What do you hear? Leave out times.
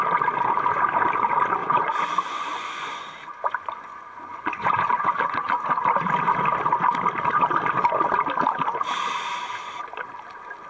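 Scuba diver breathing through a regulator underwater.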